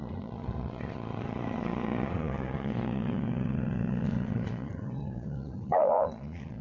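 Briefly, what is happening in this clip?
A motor vehicle passes.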